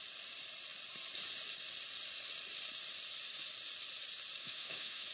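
Sliced onions sizzling in hot mustard oil in a kadai, left unstirred: a steady, even, high hiss.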